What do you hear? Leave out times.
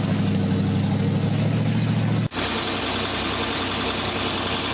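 Vehicle engine running steadily.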